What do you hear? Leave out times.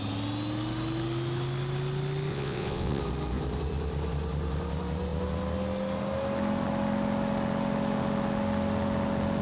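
Align T-Rex 500 RC helicopter heard from its onboard camera.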